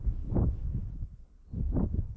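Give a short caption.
Wind buffeting the microphone in uneven gusts, the loudest sound throughout.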